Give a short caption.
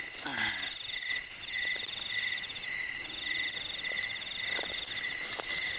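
Night insects chirping in a steady, rapidly pulsing high chorus.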